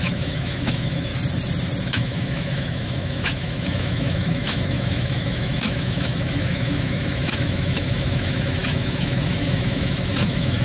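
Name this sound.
digging tool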